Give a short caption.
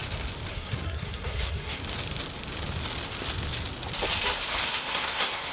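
Wire shopping cart rolling across an asphalt parking lot, its wheels and frame rattling in a steady rumble.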